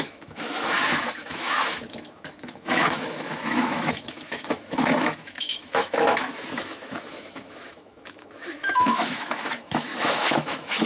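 A cardboard shipping box being opened: packing tape cut with a utility knife and the flaps pulled back. An irregular run of scraping, ripping and rustling noises.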